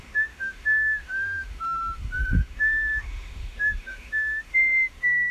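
A person whistling a tune: a quick run of clear held notes that step up and down in pitch. There is a brief low thud about two and a half seconds in.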